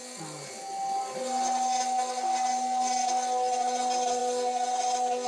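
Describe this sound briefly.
A rotary tool running at high speed as the spindle of a homemade CNC router, its bit milling a pocket in a pine board, giving a steady high whine over a lower hum from the machine's axis motors.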